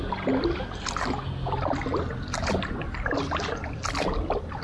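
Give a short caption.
Wooden paddle working a small wooden canoe through calm water.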